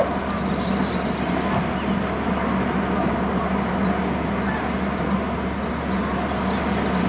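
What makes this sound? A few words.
outdoor ambience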